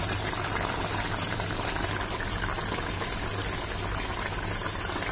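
Thick mustard fish curry boiling hard in an open kadai: steady bubbling with small pops throughout.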